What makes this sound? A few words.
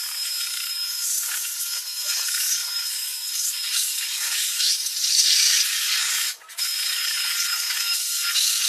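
spray hiss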